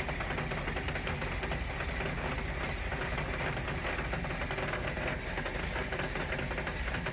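Inboard marine engine idling with its Paragon P44R reduction transmission engaged in gear and the propeller shaft disconnected: a steady, dense knocking rattle from the gearbox. It is the sound of a rear reduction gear set whose teeth are coming apart.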